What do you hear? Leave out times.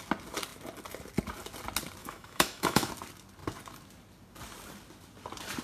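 Plastic shrink-wrap crinkling and tearing as a sealed blaster box of trading cards is opened by hand, with the cardboard box and card packs rustling. An irregular run of crackles.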